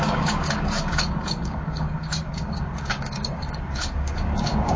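Small metallic clicks and taps, irregularly spaced, as hand tools and a socket are handled on a HeliCoil thread-insert tool, over a steady low hum.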